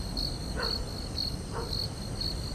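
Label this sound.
cricket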